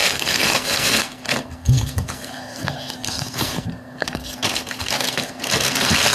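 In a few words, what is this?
paper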